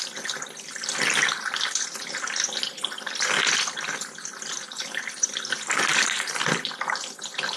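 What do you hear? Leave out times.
Water trickling steadily over the rocks of a small backyard pond waterfall.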